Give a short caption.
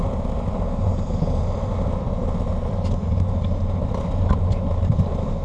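Outboard motor of a Tracker Targa V18 Combo running at idle and pushing the boat slowly along: a steady low rumble with water and wind noise.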